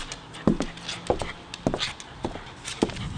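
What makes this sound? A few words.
footsteps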